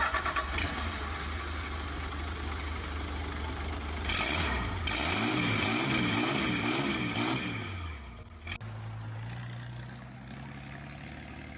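Toyota 2H six-cylinder diesel engine in a Land Cruiser HJ47 running, revved up and down several times, then settling to a steady idle about nine seconds in.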